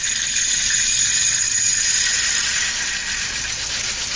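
Whole black peppercorns pouring in a steady stream into a stainless steel grinder cup: a continuous dense rattle of small hard corns on metal, easing a little near the end.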